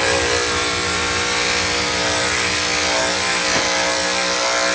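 Electric dog-grooming clipper switched on at the start and running with a steady hum as it trims the hair on the top of a Maltese's head.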